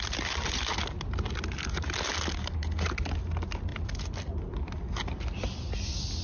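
Plastic snack wrapper crinkling and tearing as a macaque pulls it open and takes out a small cake, loudest about two seconds in. The crinkling stops about five seconds in.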